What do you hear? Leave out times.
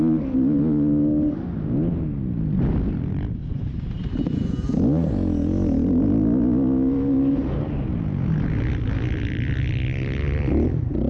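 Dirt bike engine at racing speed, revving up and dropping off again and again as the throttle opens and closes, the pitch climbing through each gear and falling away in between.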